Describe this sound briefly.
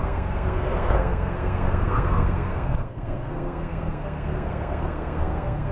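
Motorcycle engine running while under way, with a heavy wind rumble on the microphone.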